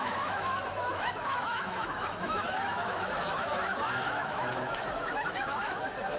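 An audience laughing: many voices at once, starting suddenly and keeping up steadily throughout.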